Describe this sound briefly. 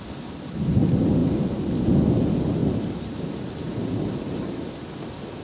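Thunder rumbling in several long, low rolls over a steady hiss of rain.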